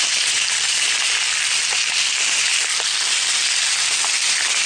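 Sausages, peppers and onions sizzling in a cast iron skillet: a steady frying hiss with scattered small pops.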